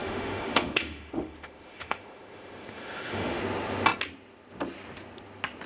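Snooker balls clicking: the cue tip strikes the cue ball and it knocks into an object ball, followed by further sharp ball-on-ball and cushion knocks as the balls run around the table, the loudest pair about four seconds in.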